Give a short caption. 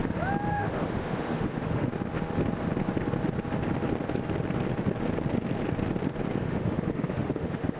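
Tow boat's engine running steadily at speed, heard from on board, with wind buffeting the microphone and water rushing past.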